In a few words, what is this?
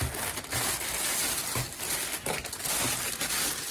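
plastic bag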